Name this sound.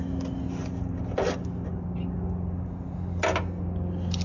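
cordless drill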